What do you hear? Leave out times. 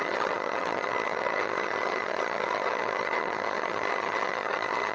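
Vehicle driving through a road tunnel: steady road and running noise, with a constant whine held at the same pitch throughout.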